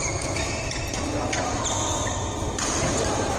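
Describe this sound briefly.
Badminton rackets striking shuttlecocks in an irregular series of sharp cracks, with sneakers squeaking briefly on the court mats, echoing in a large hall. Indistinct voices and a steady low hum run underneath.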